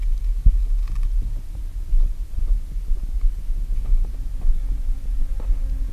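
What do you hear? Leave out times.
Footsteps and gear movement picked up by a body-worn camera while walking across a leaf-littered forest floor: a steady low rumble with scattered knocks.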